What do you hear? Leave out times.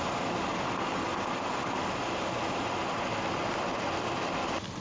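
Steady road and engine noise heard inside a moving car's cabin, with tyres running on a wet paved road.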